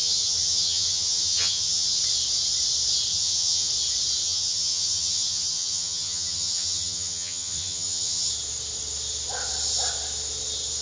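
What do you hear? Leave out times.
Steady chorus of crickets and other night insects, a dense high-pitched trilling that pulses slightly, over a low steady hum.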